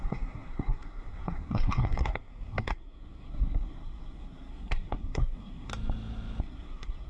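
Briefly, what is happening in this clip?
Jeep Wrangler YJ's 2.5-litre four-cylinder engine running at low revs as it crawls closer over rock.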